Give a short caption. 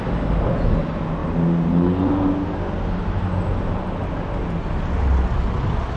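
Town street traffic: car engines passing and accelerating, their notes rising a few times, over a steady low rumble.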